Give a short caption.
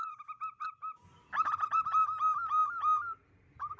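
A female zebra dove (perkutut) singing.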